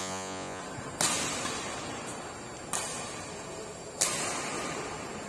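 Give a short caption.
Badminton rackets hitting a shuttlecock in a rally.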